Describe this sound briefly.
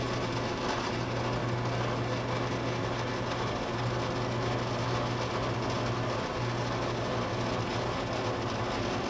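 Drill press running with its bit cutting into a steel rivet that holds a hub to a plow disc: a steady motor hum with the grinding of the cut.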